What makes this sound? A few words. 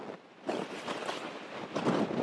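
wind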